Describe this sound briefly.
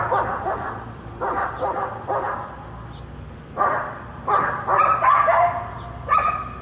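A dog barking and yipping in bouts of several barks, with short pauses between bouts.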